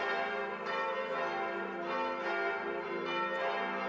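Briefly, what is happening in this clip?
Church bells ringing a peal, strike after strike in a quick even rhythm with the tones ringing on into each other.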